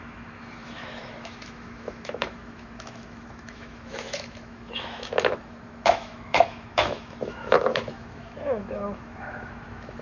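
A run of sharp clicks and knocks as a tool is worked against a split coconut's hard shell, coming thickest between about four and a half and eight seconds in, over a faint steady hum.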